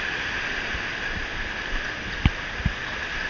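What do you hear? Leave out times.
Shallow river rushing steadily over rock ledges and riffles, with scattered low bumps on the microphone throughout.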